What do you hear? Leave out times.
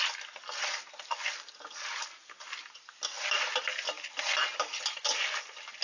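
Small whole fish being mixed by hand with spices in a stainless steel bowl.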